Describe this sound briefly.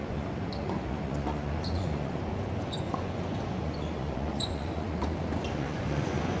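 Tennis rally on a hard court: scattered sharp pops of rackets striking the ball and the ball bouncing, some with short high squeaks, over a steady low city rumble.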